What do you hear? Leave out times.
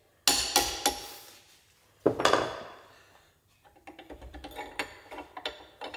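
Loud metal clanks and knocks as a 1950s AEC bus engine's connecting rod is worked at a bench vise to get the old big-end bearing shells out. There are four hard, ringing strikes with lighter rattling and clinking between them.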